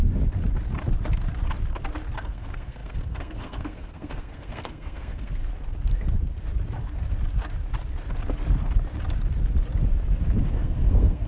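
Wind buffeting a GoPro's microphone while a cross-country mountain bike descends a dirt singletrack, with constant clattering and knocks from the tyres and bike over rocks and ruts.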